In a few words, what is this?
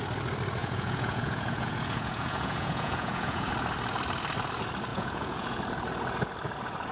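diesel locomotive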